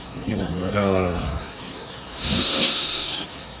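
A brief word from a man's voice, then a hiss lasting about a second, the loudest sound here, over faint high chirping in the background.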